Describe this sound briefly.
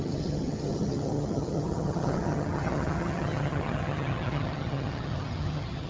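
Ocean surf breaking and its wash running up a coarse-sand beach, with wind rumbling on the microphone.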